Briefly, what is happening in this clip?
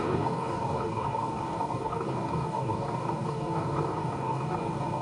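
Steady hum of a running engine with faint, regular ticks over it.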